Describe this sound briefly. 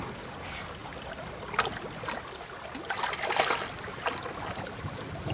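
Shallow stream water splashing as a dog wades and noses about on the stony bed, with water running steadily underneath.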